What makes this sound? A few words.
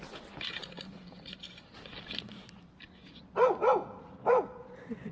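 dog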